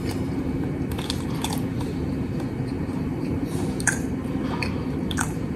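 A person chewing a mouthful of beef sandwich with the mouth closed, with a few small wet clicks and crunches scattered through it, over a steady low hum.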